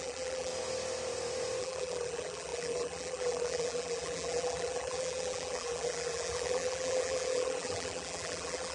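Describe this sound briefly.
Automatic filter-bag tubing and sewing machine line running: a steady mechanical hum and rush with a constant whine over it.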